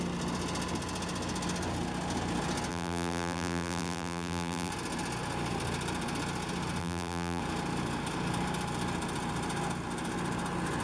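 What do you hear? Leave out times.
Engine-driven power rice thresher running steadily while rice stalks are fed into its spinning threshing drum: a continuous engine drone with a steady rush of noise over it.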